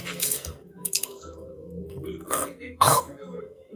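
A few short mouth and throat noises from a boy, the loudest about three seconds in, as he reacts to the nasty taste of mint toothpaste.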